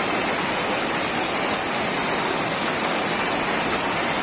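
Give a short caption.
Steady heavy downpour on corrugated metal roofs and the ground, with runoff pouring off the roof edge in a stream.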